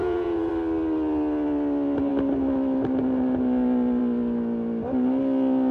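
BMW S1000RR's inline-four engine and exhaust at high revs while riding. The note's pitch slowly sinks as the bike eases off. About four and a half seconds in there is a brief break in the note, and it picks up again slightly higher.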